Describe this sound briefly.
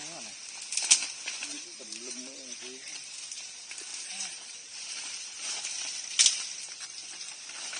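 Dry vines, leaves and old chain-link mesh rustling and crackling as they are torn by hand from a tree trunk, with a few sharp snaps along the way.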